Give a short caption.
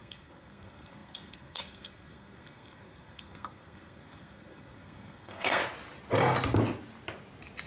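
Scattered small clicks and taps of hand tools and a small circuit board being handled while an IC is being desoldered from it.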